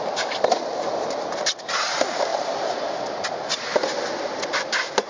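Soft tennis rally: sharp pops of rackets striking the soft rubber ball, one of them about three and a half seconds in, over a steady din of voices and play from the surrounding courts.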